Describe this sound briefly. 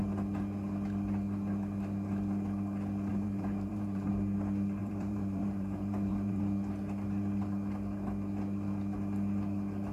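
Midea front-loading washing machine turning its drum with a load of clothes tumbling inside: a steady motor hum under the noise of the tumbling wash.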